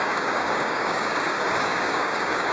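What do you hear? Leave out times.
Steady rushing wind noise over the microphone of a camera mounted on a moving motorcycle, with no distinct engine note.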